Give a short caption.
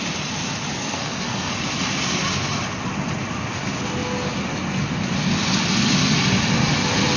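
Heavy rain falling, a steady hiss.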